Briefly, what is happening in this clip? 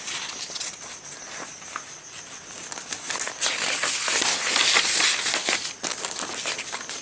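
Paper rustling and crinkling as a notebook page is turned over and flattened.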